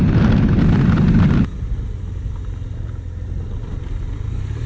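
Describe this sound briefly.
Honda Silver Wing 400 maxi scooter's parallel-twin engine running on the move, recorded onboard.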